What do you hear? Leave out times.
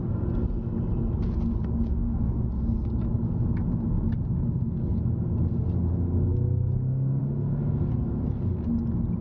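Car engine and road rumble heard from inside a moving car.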